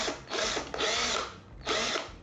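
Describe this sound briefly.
Stilmax STL5800F cordless drill-driver's motor run in about six short trigger bursts, each spinning up and winding down, the last one very brief.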